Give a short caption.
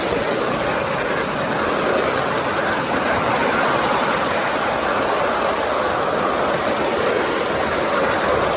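Ride-on miniature steeple-cab locomotive running steadily along the track, heard from on board: a continuous rolling rumble of wheels on rail with drive noise.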